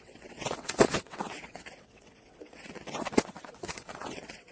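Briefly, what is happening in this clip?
Long wooden slab offcuts being dropped and knocked into place on a wooden sawhorse: a run of irregular wooden clatters and knocks.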